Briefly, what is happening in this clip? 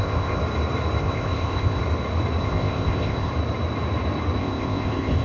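A Pakistan Railways GEU-40 diesel-electric locomotive pulling out with its train.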